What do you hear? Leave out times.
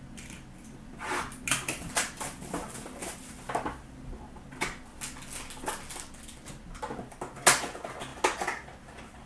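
Hands handling hockey trading cards and foil pack wrappers.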